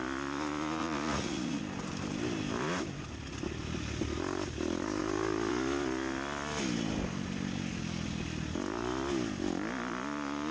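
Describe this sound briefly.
Motocross dirt bike engine heard from on board, revving up and down over and over as the rider opens and closes the throttle through the track's corners and straights. Occasional short knocks come through over the engine.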